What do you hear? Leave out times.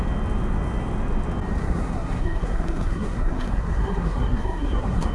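Steady jet airliner cabin noise in flight: the low rush of air and engines.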